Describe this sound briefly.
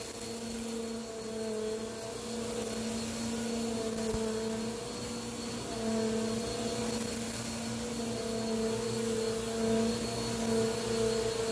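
Bissell PowerForce upright vacuum cleaner running on medium-pile carpet: a steady motor hum over airflow hiss, swelling and easing as it is pushed back and forth.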